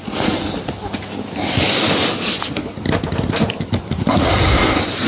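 Large lever-action cable lug crimper being worked by hand to crimp a lug onto a heavy battery cable: soft scraping and handling of the tool, then one louder, deeper rush of sound about four seconds in as the lever is hauled through the crimp.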